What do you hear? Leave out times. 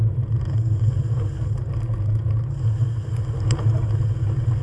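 Steady low engine rumble of a small vehicle rolling along a gravel road.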